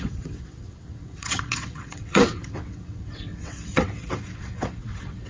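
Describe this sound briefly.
Split firewood knocking on wood as pieces are set onto a stacked woodpile: several sharp wooden knocks.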